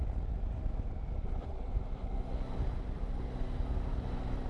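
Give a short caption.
Wind noise rumbling on the microphone of a moving motorcycle, over the Yamaha Tracer 9 GT's 890 cc inline-three engine running at road speed.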